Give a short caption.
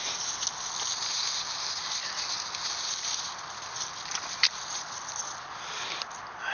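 A rubber boot wading into flooded, muddy ground.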